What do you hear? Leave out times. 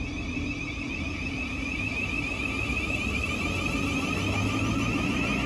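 Thameslink Class 700 electric multiple unit pulling out of the platform: a steady electric motor whine over the rumble of wheels on rails, growing louder as the carriages pass.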